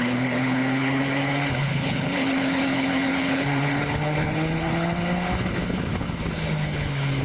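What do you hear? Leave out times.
Legend car's Yamaha air-cooled inline-four motorcycle engine driven hard around a track, heard from inside the cabin: the engine note climbs and falls in long sweeps as the car accelerates and slows, with three brief sudden drops in pitch.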